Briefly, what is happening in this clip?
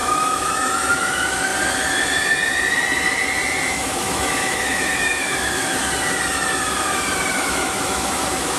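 CNC lathe turning a metal part.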